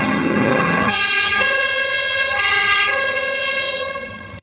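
Fire engine's diesel engine running as it pulls out, then from about a second in its two-tone siren sounding, switching back and forth between a higher and a lower note and fading near the end.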